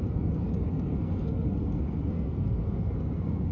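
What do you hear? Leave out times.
Jet airliner's engines at takeoff thrust heard inside the cabin: a loud, steady, deep rumble as the plane lifts off the runway and climbs.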